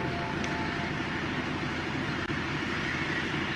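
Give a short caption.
Mobile crane's engine running steadily as it lifts a heavy load.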